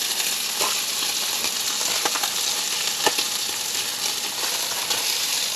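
Crappie fillets frying in a cast-iron skillet, a steady sizzle. A metal slotted spatula knocks against the pan three times as the fillets are turned, about a half, two and three seconds in, the last the loudest.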